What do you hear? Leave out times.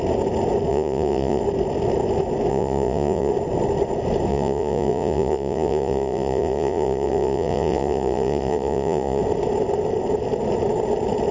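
Wind rushing over the microphone of a handlebar-mounted camera on a road bike descending at speed: a loud, steady low rumble.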